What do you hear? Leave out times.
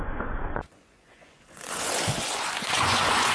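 A car tyre rolling slowly over objects on asphalt, crushing them with crackling and scraping noise and grit under the tread.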